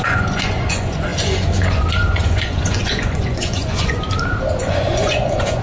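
Fingers mixing basi pakhala, rice soaked in water, in a steel bowl and plate: faint wet squishes and drips with scattered small clicks.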